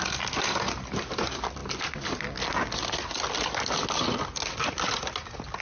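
Thin plastic food trays crinkling and clicking as they are handled and set down on the ground, a run of many irregular sharp clicks and crackles.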